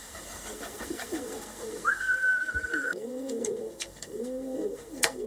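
Racing pigeons cooing over and over. A short, steady, high-pitched tone sounds about halfway through, and sharp clicks come in the second half.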